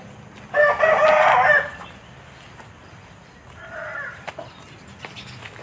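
A rooster crowing once about half a second in, loud and lasting about a second, followed a few seconds later by a shorter, fainter call.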